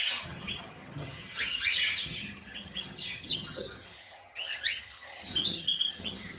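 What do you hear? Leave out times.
Caged European goldfinches and canaries twittering and calling.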